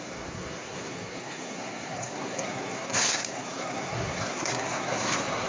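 Shallow rocky river water running steadily over and between boulders. A brief scrape about three seconds in, with a few faint clicks after it.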